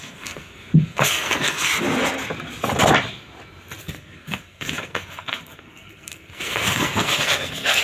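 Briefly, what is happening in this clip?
A stiff sheet of chart paper being cut with scissors and handled: irregular rustling and crinkling with a few sharp snaps.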